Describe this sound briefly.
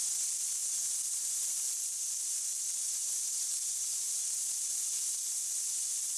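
Chicken pieces sizzling in a frying pan: a loud, steady high-pitched hiss.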